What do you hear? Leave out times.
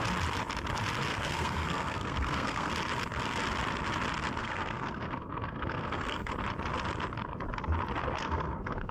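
Strong wind gusting over open moorland grass and buffeting the microphone, rising and falling in strength.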